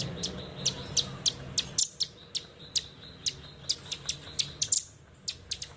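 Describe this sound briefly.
Velvet-fronted nuthatch calling.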